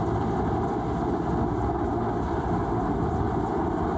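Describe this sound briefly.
Mil Mi-8/17-type twin-turbine transport helicopter hovering and manoeuvring low, its turbines and main rotor running loud and steady.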